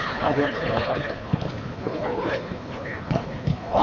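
Players' distant shouts on an open football pitch, with two sharp thuds of a football being kicked: one about one and a half seconds in, and a harder strike just over three seconds in as the shot is taken.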